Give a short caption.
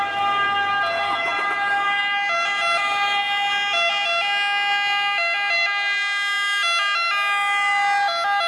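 Italian fire service two-tone siren on an Iveco Daily 4x4 van, alternating steadily between two pitches and loud throughout.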